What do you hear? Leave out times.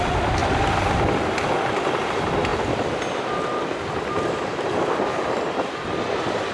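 Shantui crawler bulldozer's diesel engine working hard with steady track clatter, the tracks squealing at times with a wavering pitch.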